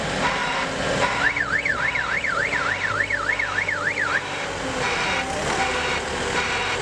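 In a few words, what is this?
dumper alarm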